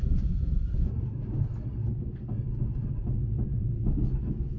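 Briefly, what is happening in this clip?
Steady low rumble and clatter of a Korail Mugunghwa passenger train running, heard from inside the carriage.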